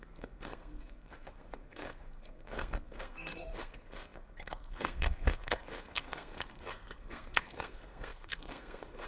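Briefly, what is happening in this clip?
Close-miked eating: irregular chewing with wet mouth clicks and frequent crunchy bites as biryani and chicken are eaten by hand.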